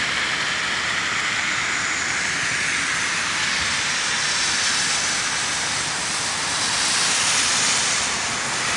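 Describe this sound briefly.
Steady rushing noise of rainwater running along a roadside gutter.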